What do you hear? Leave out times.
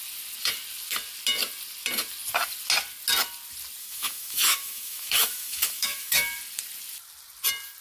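Fresh-cut corn kernels frying in a pan with a steady sizzle, while a spatula stirs them, scraping and knocking against the pan in irregular clicks.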